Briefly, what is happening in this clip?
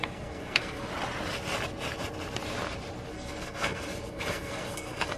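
Metal pick scratching and clicking against the engine block's oil filter adapter seat as remnants of the old gasket are pried out, mixed with a rag rubbing over the oily surface. The sound is a steady run of small irregular clicks and scrapes.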